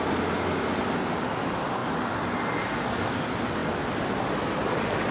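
Street traffic noise: a steady rush of road noise from vehicles on a city street, swelling slightly near the end.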